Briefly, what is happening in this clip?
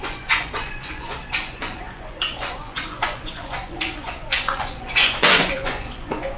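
Close-miked eating sounds: scattered wet mouth clicks and smacks of chewing clams and leeks.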